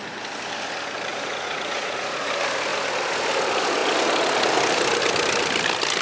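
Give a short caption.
Vintage light aircraft piston engines and propellers.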